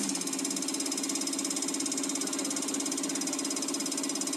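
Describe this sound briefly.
CR738 common-rail test bench running a HEUI injector test: the bench's drive and oil pump run steadily under a fast, even clatter of the HEUI injector firing.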